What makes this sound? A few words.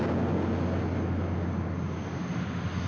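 airplane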